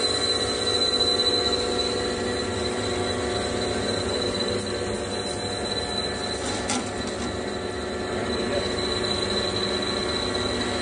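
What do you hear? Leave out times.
TM-26120G centre lathe turning a 4-inch induction-hardened chrome bar with a carbide insert under flood coolant, running steadily.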